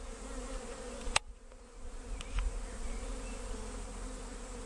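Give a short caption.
Steady buzzing of a swarm of Carniolan honeybees walking up into a new hive.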